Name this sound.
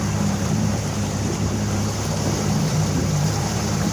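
boat motor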